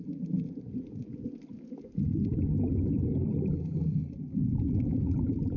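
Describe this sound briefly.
Underwater water noise.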